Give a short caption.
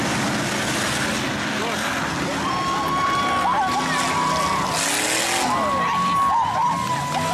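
Dirt-track hobby stock race car engines running.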